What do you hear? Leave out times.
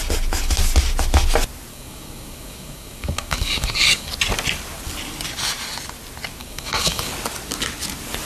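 Washi tape pulled off its roll and torn.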